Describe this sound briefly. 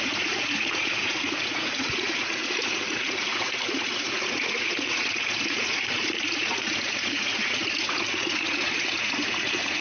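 Water trickling and splashing steadily in a koi carp pond.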